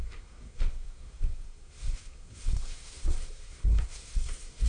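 Heavy footsteps stomping across the floor in a neighboring unit, coming through as a steady run of dull low thuds a little under two a second, with a brief hiss twice.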